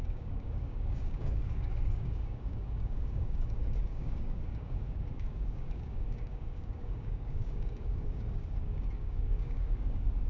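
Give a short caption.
On board a MAN DL 09 double-decker bus as it drives: a steady low rumble of engine and road noise.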